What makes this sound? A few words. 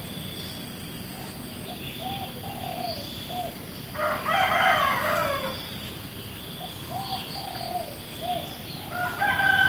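rooster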